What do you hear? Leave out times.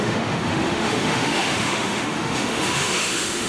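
Freight train of covered hopper cars rolling past close by, wheels clattering over the rail with a thin wheel squeal at times.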